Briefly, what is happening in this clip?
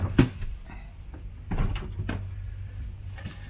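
Cardboard boxes being handled while unpacking: a boxed portable power station is pulled out of its shipping carton and set down, with a few knocks and scrapes.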